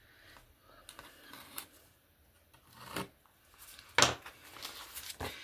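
Paper envelope being pulled from a journal and handled: faint, scattered paper rustles, with the sharpest and loudest rustle about four seconds in and another just before the end.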